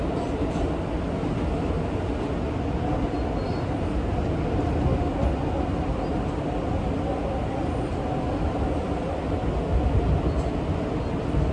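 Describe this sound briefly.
R160A-1 subway car running along elevated track, heard from inside the car: a steady low rumble of wheels on rails, with a few faint clicks.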